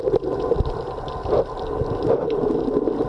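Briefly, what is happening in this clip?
Underwater sound picked up by a camera in the sea.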